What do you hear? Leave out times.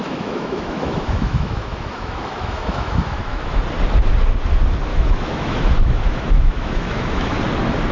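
Ocean surf breaking and washing over shoreline rocks, with wind rumbling heavily on the microphone.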